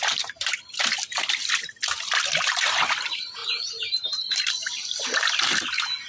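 Water splashing, sloshing and dripping as a fine nylon gill net with fish caught in it is hauled by hand out of floodwater: a run of irregular small splashes and trickles.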